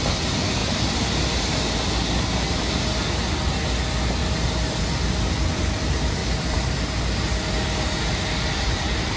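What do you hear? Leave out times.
City street noise with a motor vehicle running close by.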